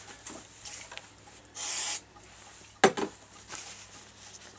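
Kitchen roll rubbing and wiping on the metal deck of a BSR record-changer, cleaning off thick, toffee-like old grease with isopropyl alcohol. There is a short hissing swipe about two seconds in and a sharp click just after three seconds.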